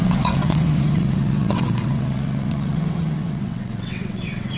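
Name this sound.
mechanical hum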